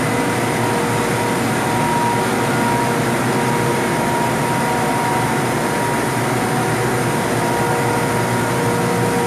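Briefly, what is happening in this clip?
HGR Combat MB40 plastic-film extruder line with its perforated bag-roll winders running: a steady, loud industrial hum with several steady whining tones over it, unchanging throughout.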